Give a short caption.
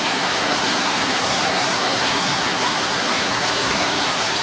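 Mountain river rapids rushing over boulders: a steady, even rush of whitewater.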